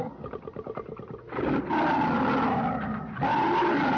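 Film monster roars: a lower rattling growl, then a long, loud, pitched roar from about one and a half seconds in, and another roar near the end.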